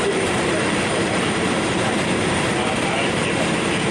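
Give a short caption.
Steady, even engine noise with a faint constant hum, under faint distant voices.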